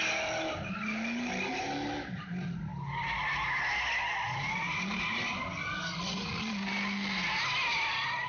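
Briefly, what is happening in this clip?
Cars spinning donuts at a street sideshow: tyres squealing almost without a break, over engines revving up and down again and again. It is loud throughout.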